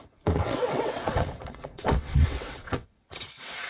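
Handling of a lever-arch binder on a tabletop: a sliding, rubbing noise for a couple of seconds with a sharp knock about two seconds in. More handling follows near the end around the binder's metal ring mechanism.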